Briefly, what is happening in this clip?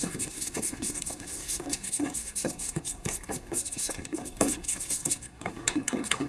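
Metal wire whisk beating a thick rice-and-gram-flour batter in a metal bowl: rapid wet clicking and scraping of the wires against the bowl.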